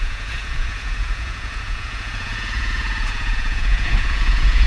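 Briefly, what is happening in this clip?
Honda 250 cc motorcycle being ridden, its engine running under heavy wind rumble on the microphone.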